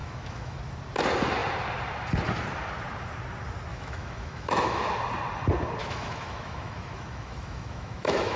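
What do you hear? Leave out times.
Tennis serves.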